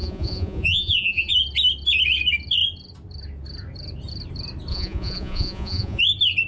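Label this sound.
thrush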